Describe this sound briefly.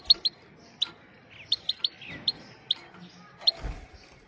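Himalayan (grey-crowned) goldfinch giving its short, sharp "pit-pit" calls in quick clusters of two to five, repeated all through. These are the female's calls, used to stimulate male goldfinches.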